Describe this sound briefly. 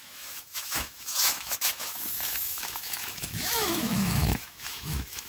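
Nylon tent fabric and plastic groundsheet rustling and crinkling as someone shifts and moves about inside a tent.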